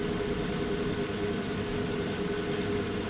Lobster Pot car park, Dorset, UK - The noisy air vent at the Lobster Pot restaurant
In a fairly deserted spot, long after closing time, the Lobster Pot has a large ventilation shaft on its roof which emits this wheezy chord into the night. The last of the stragglers head home. Cars turn on the roundabout, kids and parents head back to their rented mobile homes or B&Bs.
23 July, 21:58